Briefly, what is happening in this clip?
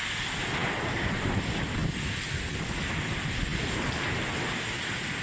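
Heavy rain and strong gusting wind of a tropical cyclone, a steady rush of noise with surging gusts buffeting the microphone.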